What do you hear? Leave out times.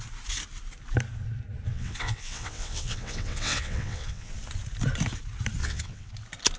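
Ice axe and crampons scraping and knocking on snow-covered granite during mixed climbing, with a handful of sharp strikes spread through, over a low, uneven rumble.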